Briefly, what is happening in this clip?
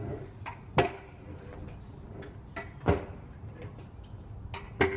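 Stunt scooter clacking on a concrete driveway: a handful of sharp knocks.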